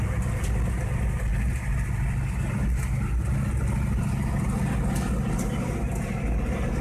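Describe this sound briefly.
Monster truck engine running at steady, even revs, heard from inside the cab, with a few sharp rattles or clicks here and there.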